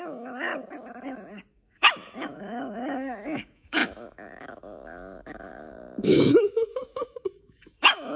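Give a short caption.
A small Maltipoo puppy vocalising in a string of warbling, growly 'talking' sounds whose pitch rises and falls.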